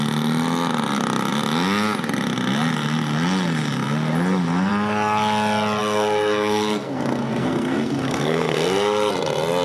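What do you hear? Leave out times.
Petrol engine and propeller of a large radio-controlled Extra 300 LX aerobatic plane in 3D flight. The pitch rises and falls rapidly as the throttle is worked in a hover.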